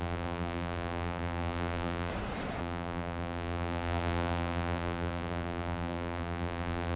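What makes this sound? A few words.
ocean waves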